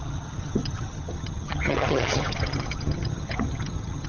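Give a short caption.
Hooked carp splashing at the surface now and then as it is worked into a landing net.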